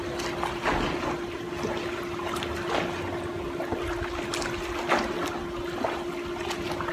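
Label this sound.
swimming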